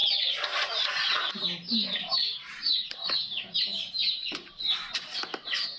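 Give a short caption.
Birds chirping in quick, repeated short notes, with voices in the background.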